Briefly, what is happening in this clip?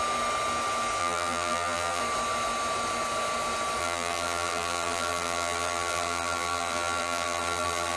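Handheld craft heat-embossing tool running steadily: a fan hiss with a thin, steady whine. It is blowing hot air to melt gold embossing powder on a stamped sentiment.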